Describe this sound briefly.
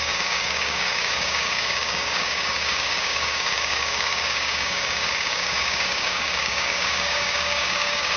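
Home movie film projector running: a steady mechanical whirr with an even rhythmic pulse from the film advance and a faint steady whine over a hiss.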